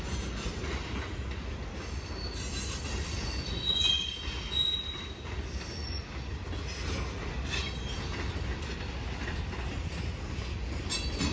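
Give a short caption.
Freight cars rolling past at steady speed: a continuous low rumble of steel wheels on rail, with scattered clicks and clanks. Brief high-pitched wheel squeals come and go a few times as the wheels work through the curve.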